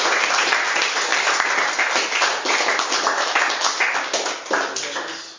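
Audience applauding, a dense patter of many hands clapping that thins out and dies away about five seconds in.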